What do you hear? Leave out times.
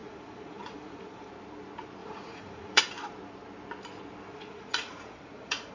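Metal ladle stirring mutton in an open aluminium pressure cooker, scraping and clanking against the pot's sides a few times.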